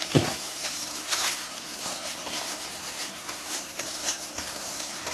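Paintbrush dabbing and stroking epoxy resin into glass-fibre cloth, an irregular scratchy brushing, with a single knock about half a second in.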